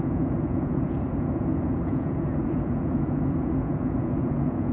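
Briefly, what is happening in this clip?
Steady low cabin drone of a Boeing 737 MAX 8 in descent, heard from inside the cabin: airflow over the fuselage and its CFM LEAP-1B engines.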